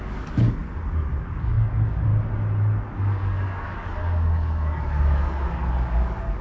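The bus's 6.9-litre six-cylinder turbo diesel idling, a steady low rumble heard from the driver's cab. There is a single light knock about half a second in.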